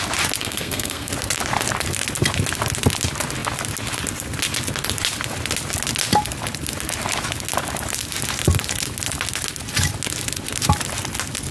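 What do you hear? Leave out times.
Wood campfire crackling, with many irregular sharp pops and snaps from the burning sticks.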